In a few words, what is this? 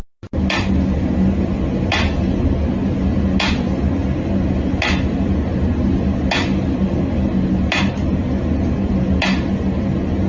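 metronome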